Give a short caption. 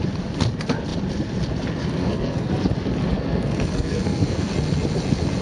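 Mountain bike descending a rough dirt trail at speed: a continuous rattle of tyres over dirt and stones and of the bike's chain and frame, broken by many sharp knocks, with wind buffeting the microphone.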